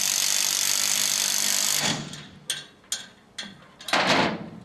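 Cordless drill spinning the screw of a SELF load binder to tighten a chain, running steadily for about two seconds and then winding down and stopping. A few metal clicks follow, then a short clatter of metal about four seconds in.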